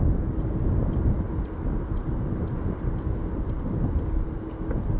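Boeing 747-400's four GE CF6-80C2 turbofans running at power: a deep, steady jet rumble with a faint steady hum through it.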